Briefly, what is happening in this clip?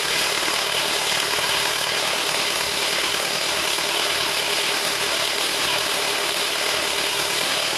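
Onan CCK generator set's air-cooled two-cylinder engine running at a steady speed, without change.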